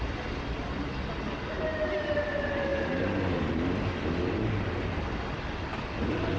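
Street traffic noise, with a police motorcycle's engine revving as it pulls out and accelerates from about three seconds in, its pitch rising and falling. A thin falling whine passes a little earlier.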